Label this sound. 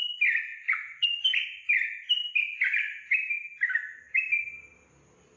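bulbul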